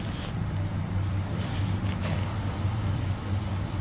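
Mitsubishi Electric passenger elevator travelling upward with the doors shut: a steady low hum of the ride.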